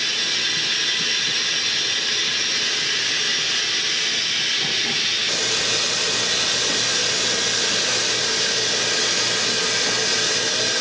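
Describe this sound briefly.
Steady hiss of steam venting from a dumpling steamer.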